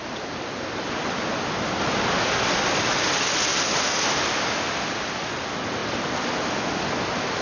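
Ocean surf breaking on the shore, with wind. The rush of the waves swells to its loudest about three seconds in, then settles to a steady wash.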